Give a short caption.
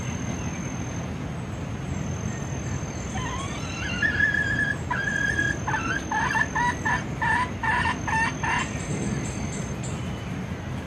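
Red junglefowl calling: a couple of drawn-out notes.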